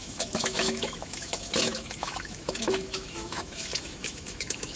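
Hands splashing and squelching in shallow muddy water: a run of irregular small splashes, drips and wet slaps.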